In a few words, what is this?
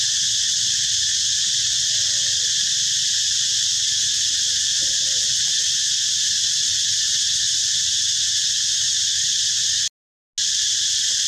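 insects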